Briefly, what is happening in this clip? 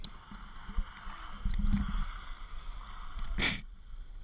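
Pool water sloshing and splashing right at a waterproof action camera held at the surface.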